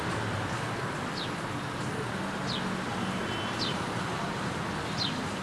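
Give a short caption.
Outdoor street ambience: a steady low background hum.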